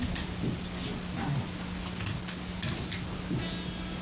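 Scattered clicks and taps from an electric guitar rig being handled, over a steady amplifier hum.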